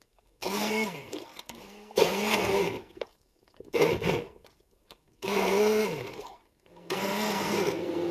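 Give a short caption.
Immersion blender pureeing chunks of pork fat in a stainless steel pot: several short pulses, each rising and falling in pitch.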